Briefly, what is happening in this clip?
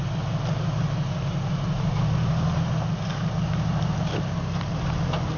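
Lifted Jeep Wrangler's engine running steadily at low revs as it crawls over boulders, with occasional knocks from the tyres and rocks.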